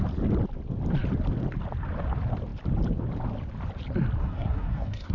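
Kayak paddle strokes splashing and dripping in the water, under steady wind buffeting the microphone.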